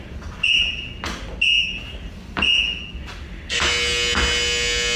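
Tabata interval timer beeping: three short beeps about a second apart, then one long, louder buzzing tone of nearly two seconds, counting down to the start of the next work interval.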